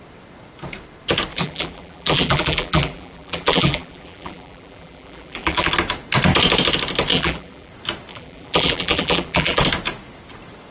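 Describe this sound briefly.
Typing on a computer keyboard: irregular bursts of key clicks separated by short pauses, as code is entered.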